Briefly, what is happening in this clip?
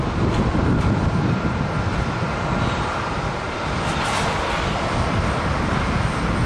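Jet engines of a twin-engine widebody airliner at takeoff power during its takeoff roll: a loud, steady rumble, with gusts of strong wind buffeting the microphone.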